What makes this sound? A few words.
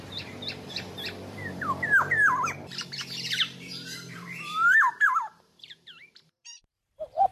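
birds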